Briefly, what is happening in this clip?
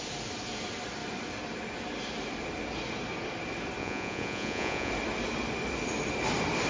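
A metro train standing at the platform with a steady electrical hum of many tones.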